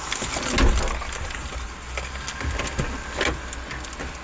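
Plastic packaging being handled: light rustling and small clicks, a heavy thump about a second in followed by a brief low rumble, and a sharp click about three and a half seconds in.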